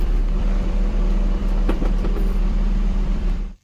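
Steady, loud low drone of a diesel-pusher motorhome's machinery running, with no change in pitch; it cuts off abruptly near the end.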